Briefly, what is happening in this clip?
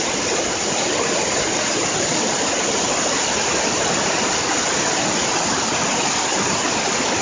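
Waterfall: a loud, steady rush of white water pouring over rock cascades close to the microphone.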